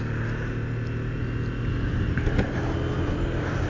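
Honda CB300 motorcycle's single-cylinder engine running steadily at low road speed, an even low hum.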